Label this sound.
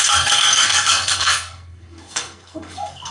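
rattle, puppy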